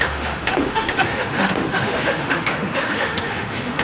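Indistinct murmur of voices, with scattered light clicks and knocks.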